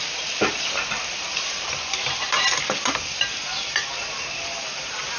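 Meat sizzling on a domed tabletop barbecue grill pan, a steady hiss, with a few sharp clicks of metal tongs and chopsticks against the pan, the two loudest about halfway through.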